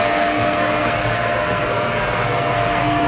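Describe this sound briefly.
Dynapac single-drum road roller's diesel engine running steadily, a constant mechanical drone with a few held tones over it.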